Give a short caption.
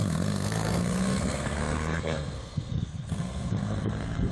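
A car engine accelerating, its pitch climbing and dropping back several times as it changes gear.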